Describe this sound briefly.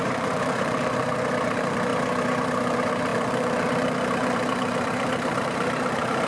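Vintage tractor engine running steadily as it pulls a plough through stubble.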